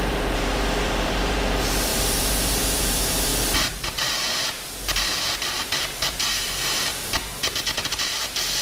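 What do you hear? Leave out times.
A welder runs with a steady drone.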